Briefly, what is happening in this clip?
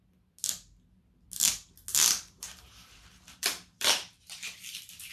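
Packaging being unwrapped by hand.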